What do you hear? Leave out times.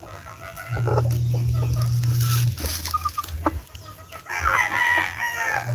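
Heritage chickens clucking while they feed.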